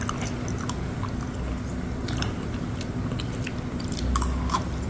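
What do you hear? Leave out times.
A person chewing food with the mouth close to the microphone: irregular small wet clicks and smacks, over a faint steady hum.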